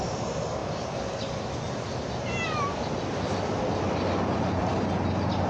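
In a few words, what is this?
cat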